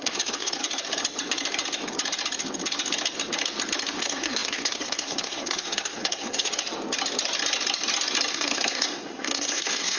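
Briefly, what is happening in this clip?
Wood lathe spinning a wooden bowl blank while a hand-held turning tool cuts it: a continuous rough scraping hiss of the tool in the wood.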